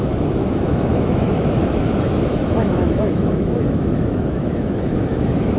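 Steady rush of surf breaking on a sandy beach, mixed with wind buffeting the microphone.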